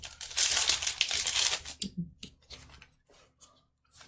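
Foil booster-pack wrapper crinkling and tearing as it is opened, for about two seconds. Then a few light clicks as the stack of trading cards is handled.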